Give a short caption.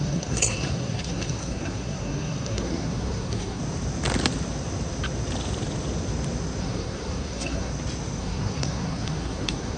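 House sparrows pecking seed from a ceramic bowl, their beaks clicking and clinking against the bowl: scattered soft taps.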